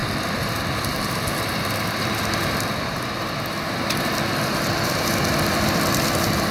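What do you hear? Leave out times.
Tractor engine working under load while pulling a Pronar N161/3 muckspreader, whose rear vertical beaters are flinging manure.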